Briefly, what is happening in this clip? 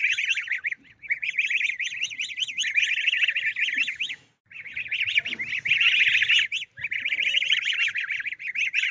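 Ducklings peeping.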